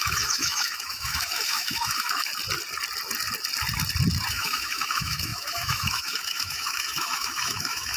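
Water gushing steadily from a white plastic pipe outlet into a shallow field channel, splashing and gurgling. Low bumps come and go underneath, with one louder bump about four seconds in.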